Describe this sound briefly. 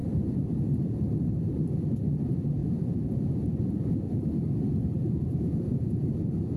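Cabin noise inside a jet airliner in flight: the engines and the airflow over the fuselage make a steady low drone that doesn't change.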